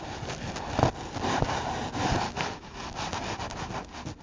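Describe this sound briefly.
Irregular rubbing and scraping of a fingertip moving on a phone's touchscreen, picked up by the phone's own microphone, in many short strokes and taps.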